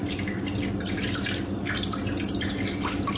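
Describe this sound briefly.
Tequila poured from a glass bottle into a blender jar over frozen passion fruit juice cubes.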